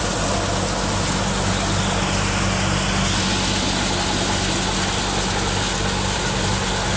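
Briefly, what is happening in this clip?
A machine running steadily with a low, even hum throughout.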